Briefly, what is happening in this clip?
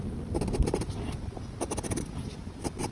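Soft 8B graphite pencil scratching faintly on drawing paper in many quick, short shading strokes.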